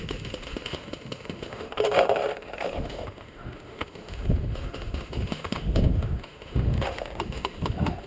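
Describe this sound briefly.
Paintball markers firing: scattered pops throughout.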